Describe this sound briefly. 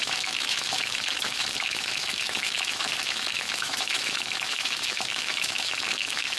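Beef burger patty sizzling on a flat-top griddle: a steady crackle of fine pops.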